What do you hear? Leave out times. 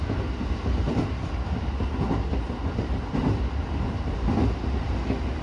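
JR E231-series electric train running at speed, heard from just behind the driver's cab: a steady low rumble with the clack of wheels over rail joints.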